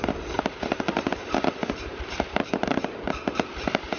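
Aerial fireworks exploding continuously, a rapid, irregular string of bangs and crackles with no break.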